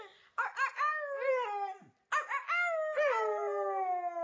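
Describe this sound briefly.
A dog howling over and over in long drawn-out calls, each sliding downward in pitch, with a few wavering, warbling howls in between.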